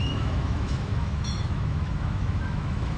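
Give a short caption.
Steady low background rumble of the kind road traffic makes.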